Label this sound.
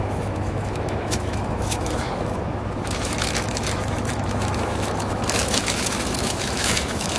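plastic sheeting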